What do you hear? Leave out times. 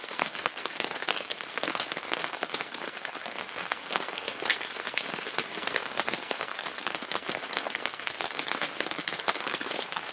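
Steady rain falling on the fabric of a tent shelter, a dense hiss of countless small drop ticks.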